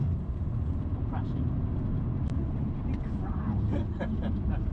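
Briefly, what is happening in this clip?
Inside the cabin of a BMW 330d Touring on track: the 3.0-litre straight-six turbodiesel pulling hard, mixed with loud, steady road and tyre noise.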